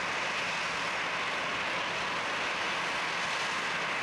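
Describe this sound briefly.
Boeing 737-800's CFM56-7B turbofan jet engines running at a loud, steady level, an even rush of jet noise with a faint high whine above it.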